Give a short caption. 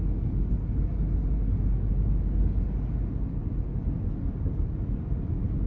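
Steady low rumble of tyres and engine from a car driving along the road.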